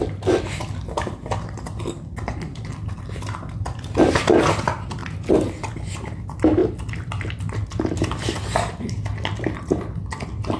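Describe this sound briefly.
A small dog eating soft homemade stew from a ceramic bowl.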